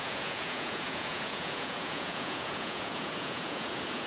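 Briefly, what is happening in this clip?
A 70-foot waterfall rushing: a loud, steady wash of falling water.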